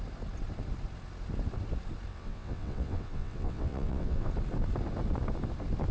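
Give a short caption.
A jeep driving, heard from on board.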